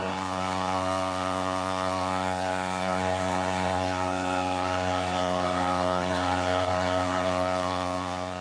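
Kawasaki Ninja 250R parallel-twin engine breathing through a Two Brothers aftermarket exhaust, running at a steady cruise with an even, unchanging drone. The sound fades out near the end.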